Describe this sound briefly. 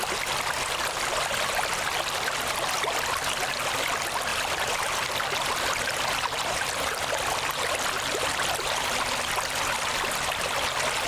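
Steady rushing noise like a flowing stream of water, even and unchanging throughout.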